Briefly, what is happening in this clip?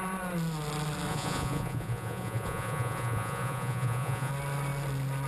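Two-stroke kart engine recorded onboard at racing speed.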